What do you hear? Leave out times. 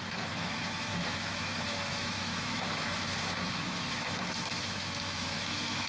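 Volvo 210 tracked excavator's diesel engine running steadily under load as the machine works into trees, with scattered sharp cracks and snaps of breaking wood.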